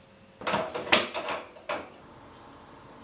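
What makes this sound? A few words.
rain, moka pot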